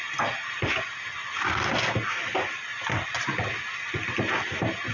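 Kitchen knife cutting an onion on a plastic cutting board: a few sharp knife taps on the board, the loudest about three seconds in, with a brief rustle of the onion being handled around two seconds in.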